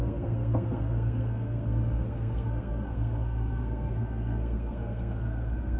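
On-board running sound inside a JR East E233-0 series electric train's motor car: a steady low rumble of the wheels on the rails, with a faint whine from the traction motors. Near the end the motor tones fall slightly in pitch as the train slows for a station.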